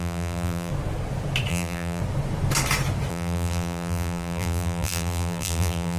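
Thick coconut kurma gravy simmering in a steel pot, with a handful of sharp pops scattered over a steady low hum; the loudest pop comes about four and a half seconds in.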